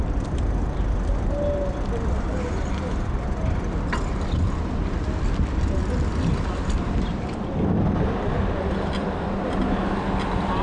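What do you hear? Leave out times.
Steady city street traffic noise, a low rumble of passing cars.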